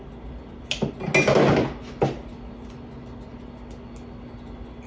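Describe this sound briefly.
Small hard parts clinking and rattling as a ceiling fan's wiring and wire nuts are handled by hand.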